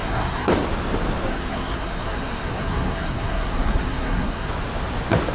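Two sharp bangs of aerial firework shells bursting, one just under half a second in and one near the end, over steady background noise.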